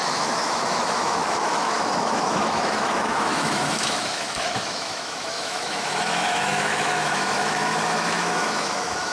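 Road traffic with cars passing: a rush of tyre and engine noise swells and fades about two and a half to three and a half seconds in, and a second vehicle passes a few seconds later, its engine a low hum.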